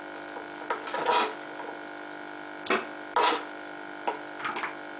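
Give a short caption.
Kitchen knife cutting a potato on a plastic cutting board.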